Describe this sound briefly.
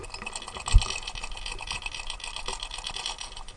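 Underwater recording.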